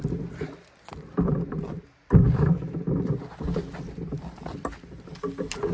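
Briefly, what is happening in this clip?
Close footsteps tramping through patchy snow and dry leaf litter, with rustling as bare branches are brushed past.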